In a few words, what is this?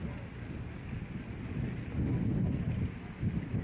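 wind noise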